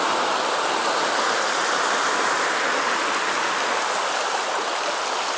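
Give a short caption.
River water rushing over rocks and shallow riffles: a steady, even wash of stream noise.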